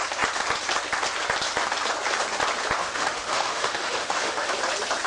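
A small crowd applauding, many hands clapping together without a break.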